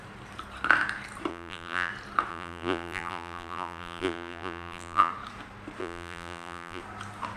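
A person chewing crunchy food close to a lapel microphone, with irregular crisp crunches about half a second to a second apart; the sharpest comes about four and a half seconds in. A steady low hum runs underneath.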